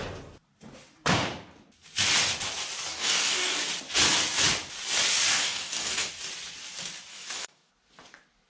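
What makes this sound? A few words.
plastic wrap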